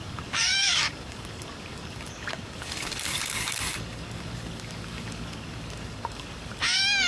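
Gray catbird giving its cat-like mew call twice, once about half a second in and again near the end, each a short slurred call. Between them comes a quick burst of camera shutter clicks.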